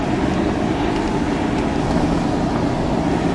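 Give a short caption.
Steady road noise heard from inside a vehicle's cab as it drives a dirt road: engine and tyres making a constant low rumble, with a few sharp clicks and rattles from the rough surface.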